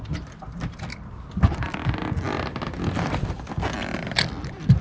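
Spinning rod and reel being handled: rapid clicking and rustling, with sharp knocks about one and a half seconds in and twice near the end.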